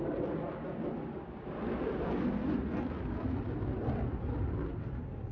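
Loud rumbling jet noise from an F-22 Raptor's two afterburning turbofan engines as it flies past, swelling about one and a half seconds in and slowly easing toward the end.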